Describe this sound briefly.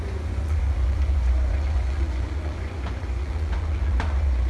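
Low, unsteady rumble on a handheld phone's microphone as it is carried along, with a few faint clicks.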